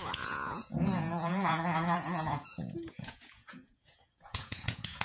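Pit bull vocalizing in long, wavering whiny grumbles, a dog "talking" while being held, for about the first two and a half seconds. Then soft rustling and a few sharp clicks from the handling.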